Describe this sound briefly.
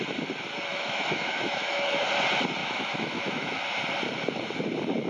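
Airbus A400M's four TP400 turboprop engines running steadily at taxi power as the aircraft rolls slowly along the taxiway, a steady hazy drone with a faint held tone.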